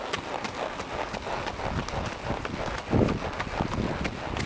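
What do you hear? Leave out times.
A quarter horse's hooves clip-clopping at a walk on hard dirt and gravel, as irregular sharp hoof strikes.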